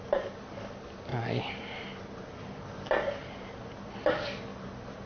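Chef's knife cutting button mushrooms on a plastic cutting board: three sharp knocks of the blade striking the board, spaced a few seconds apart.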